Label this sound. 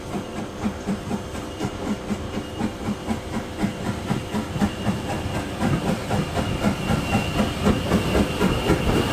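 steam locomotive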